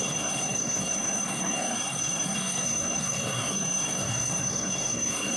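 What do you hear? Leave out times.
Aérospatiale Alouette II turbine helicopter in flight: its Artouste turboshaft gives a steady high-pitched whine over a constant rushing engine and rotor noise.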